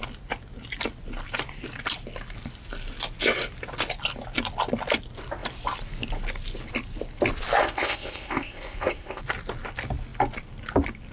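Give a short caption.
Close-miked biting and chewing of grilled semi-dried snailfish and rice: a steady run of small mouth clicks and crunches.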